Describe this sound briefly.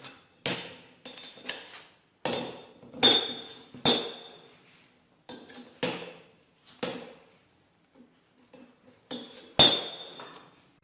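Steel knocks and taps on an anvil-mounted hardy-hole tool as its parts are hammered and fitted. A quick run of strikes comes first.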